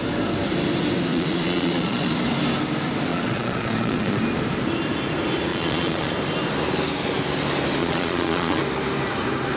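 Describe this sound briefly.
Diesel farm tractors driving past one after another on a tarmac road, engines running and tyres rolling.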